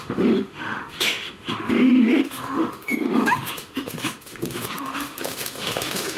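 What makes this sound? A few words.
dog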